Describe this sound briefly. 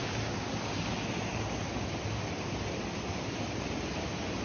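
Small waterfall and stream water rushing steadily over rocks into a pool.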